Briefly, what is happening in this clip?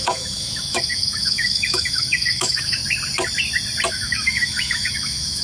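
A steady high insect drone.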